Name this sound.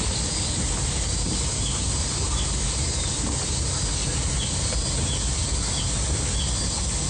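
insect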